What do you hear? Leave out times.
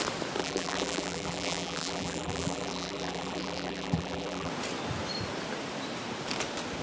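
Footsteps crunching through dry leaf litter and twigs.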